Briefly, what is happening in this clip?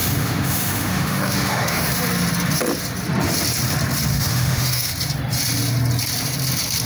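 Dry wood-wool cooler pad fibre (khus) crackling and rustling as it is pulled apart and spread by hand over a cooler pad frame. A steady low mechanical rumble runs underneath.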